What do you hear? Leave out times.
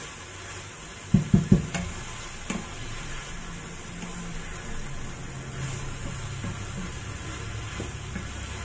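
Diced chicken sizzling as it browns in a frying pan, stirred with a wooden spoon that scrapes and knocks against the pan.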